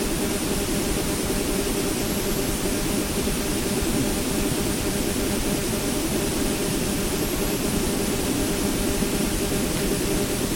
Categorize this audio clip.
Soundscapes > Nature